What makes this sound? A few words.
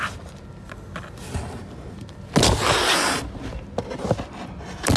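cat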